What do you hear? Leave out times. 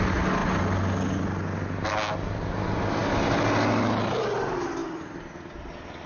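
Heavy truck diesel engines driving past one after another, loud and steady under power, a Scania tractor unit pulling away first. The engine note slides in pitch as trucks go by, and the sound changes abruptly several times as one passing truck gives way to the next.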